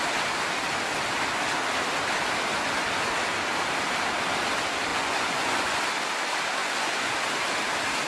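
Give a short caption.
Steady rain, a constant even hiss that never lets up.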